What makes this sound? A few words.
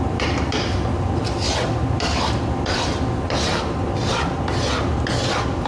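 spoon scraping pan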